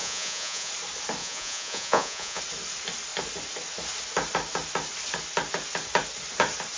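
Wooden spatula tapping and scraping against a ceramic-coated frying pan while stirring ground beef browning with tomato paste. The taps start about a second in and come quicker, several a second, toward the end, over a faint steady hiss.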